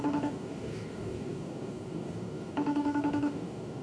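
iPhone ringing on a FaceTime video call: two short trilling rings, one at the start and one about three seconds later.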